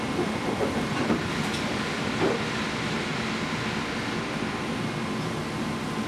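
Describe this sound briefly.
JR Kyushu 415 series 500-subseries electric multiple unit running along the line, heard aboard as a steady rumble. A few sharp knocks come at uneven intervals as the wheels pass over rail joints.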